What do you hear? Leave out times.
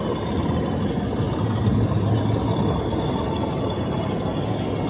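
DCC sound of an OO-gauge model Class 37 diesel locomotive's English Electric engine running, mixed with the rumble of model coal hopper wagons rolling along the track.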